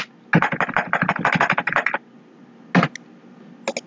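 Typing on a computer keyboard: a quick run of keystrokes for about a second and a half, then a couple of single clicks near the end.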